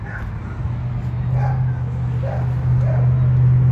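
American Bully puppy giving several short, high whimpers and yips. Under them a steady low engine hum builds up from about a second in.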